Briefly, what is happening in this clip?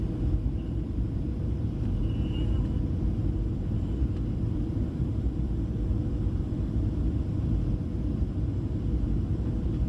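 Steady low rumble inside the cabin of a Boeing 737-700 on final approach, from its CFM56-7B turbofan engines and air rushing past the fuselage, heard from a window seat over the wing.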